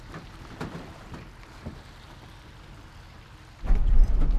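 First-generation Toyota Tundra pickup with a slide-in camper driving on a gravel forest road: at first faint, with a few soft crunches of the tyres. About four seconds in, a sudden loud, low rumble of the truck on the rough road takes over, heard from inside the cab.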